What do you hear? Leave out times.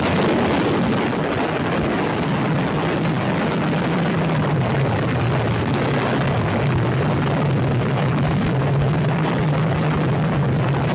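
Wind rushing over the microphone of a vehicle moving at road speed.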